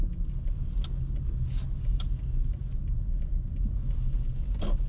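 A car driving slowly, heard from inside the cabin: a steady low rumble of engine and tyres, with a few faint light clicks or knocks.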